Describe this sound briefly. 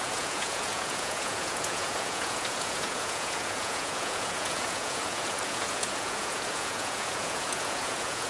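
Steady rain falling: a dense, even hiss of drops with faint individual drop ticks scattered through it.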